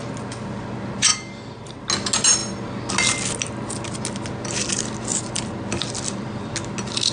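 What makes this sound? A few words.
utensil on plate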